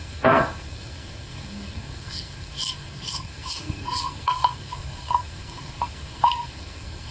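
Copper threads of a Lumintop FW21 X9L flashlight's tail cap scraping as the cap is unscrewed by hand. About ten short, faint scrapes and ticks, some with a thin squeak, come in uneven strokes.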